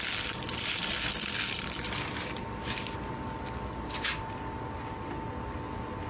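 Dry green coffee beans rattling and shifting for about two and a half seconds, then a few light clicks and one sharp click near the middle, over a faint steady hum.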